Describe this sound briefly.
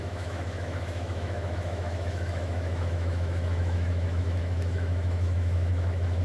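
1962 Constructa K4 washing machine running a wash cycle: its motor hums steadily as the drum turns and the wet laundry and water churn inside.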